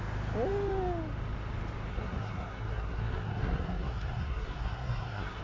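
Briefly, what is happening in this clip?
Steady low rumble of a vehicle travelling along a road.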